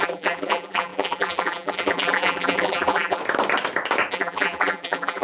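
A small group of people clapping their hands: a dense run of quick, uneven claps that stops right at the end.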